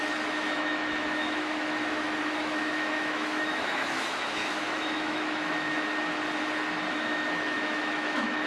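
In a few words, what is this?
electric motor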